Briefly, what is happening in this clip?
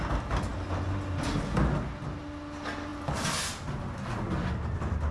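Diesel rear-loader garbage truck running, with a low rumble and a few knocks.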